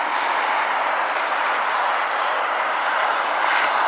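Steady, even rush of distant vehicle noise.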